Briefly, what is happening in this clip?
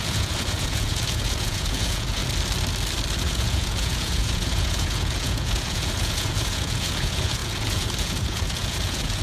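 Pea-sized hail and rain pelting a car, heard from inside the cabin as an even patter.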